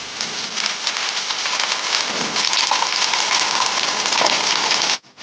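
Zhagao, Beijing fried glutinous-rice cakes, deep-frying in a vat of hot oil: a dense, steady sizzle full of sharp crackles and pops. It cuts off suddenly near the end.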